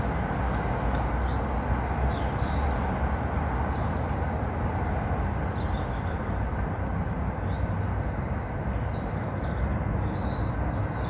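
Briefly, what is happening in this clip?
Small birds chirping in short, scattered calls throughout, over a steady low rumble and hiss.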